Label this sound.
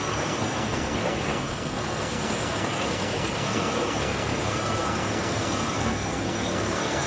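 reversing alarm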